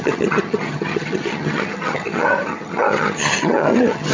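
A dog making quick, repeated short vocal sounds while playing, with a few more short sounds past the halfway point and again near the end.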